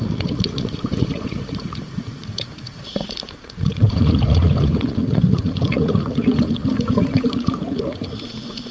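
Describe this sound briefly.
Scuba diver breathing through a regulator underwater: a short hiss of inhaled air.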